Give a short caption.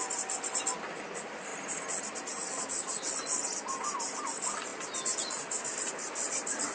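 Common starling nestlings begging inside a wooden nest box: a continuous high, fast rasping chorus.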